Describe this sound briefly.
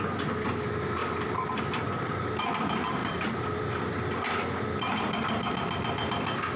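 Hitachi tracked hydraulic excavator's diesel engine running with a steady hydraulic whine, broken by several bursts of rapid pulsing.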